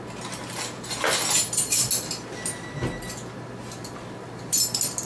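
A set of metal measuring spoons jangling and clinking as they are handled, in two spells: about a second in, and again near the end.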